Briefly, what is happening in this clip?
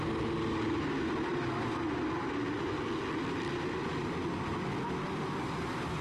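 A pack of motocross bikes racing, many engines revving hard at once.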